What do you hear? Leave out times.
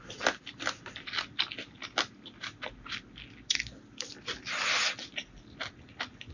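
Close-miked crunchy chewing and biting: a dense run of sharp crunches as raw vegetable and crisp food are chewed.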